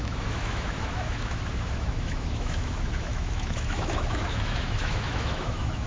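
Wind buffeting the microphone in low, uneven gusts, over the wash of water lapping against the dock.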